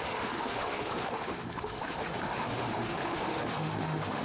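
Water splashing and sloshing continuously as a hand swishes a muddy plastic toy excavator back and forth under the surface, washing the mud off.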